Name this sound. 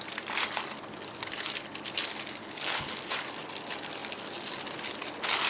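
baking paper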